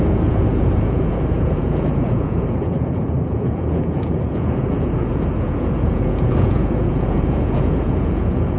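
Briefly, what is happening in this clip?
Steady engine and road noise of a moving vehicle on a paved road, a low rumble with tyre hiss.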